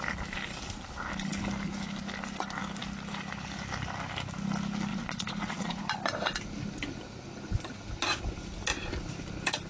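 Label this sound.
cookware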